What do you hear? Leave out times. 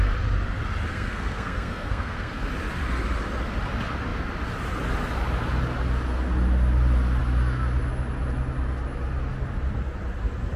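Road traffic.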